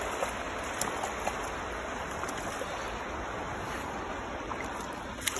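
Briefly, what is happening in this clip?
Steady rush of flowing creek water, with a few faint short ticks.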